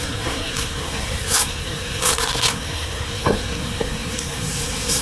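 The thick, tough skin of a ripe plantain being torn off by hand: a few short tearing crackles, with a run of quick crackles about two and a half seconds in.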